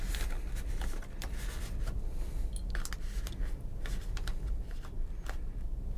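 Cardboard toiletry box being slid open, with short rustles and clicks as the small bottles inside are handled, over the steady low rumble of a Mk5 sleeper carriage running on the rails.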